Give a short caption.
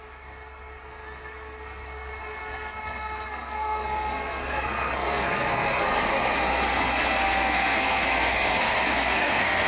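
A freight train hauled by an SNCF BB 67400 diesel locomotive approaches and passes. The locomotive's steady tones come first, one high tone slowly falling in pitch.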